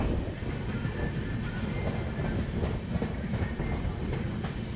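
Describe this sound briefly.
Poorva Express passenger train running, heard from an open coach door: wheels clattering over the rails under a steady rumble and wind rush.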